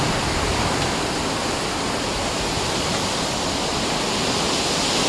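Steady rushing of wind through the surrounding bushes and trees.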